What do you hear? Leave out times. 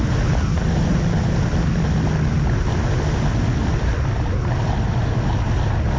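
FPV quadcopter's electric motors and propellers running in flight, heard through the onboard camera's microphone under heavy wind rumble.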